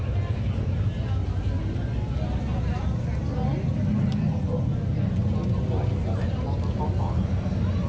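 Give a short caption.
Crowd chatter, many voices blending, over a steady low rumble.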